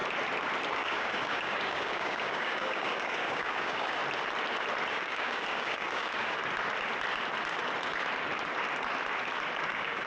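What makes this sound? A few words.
applause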